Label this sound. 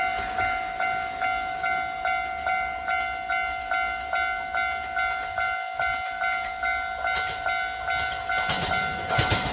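level crossing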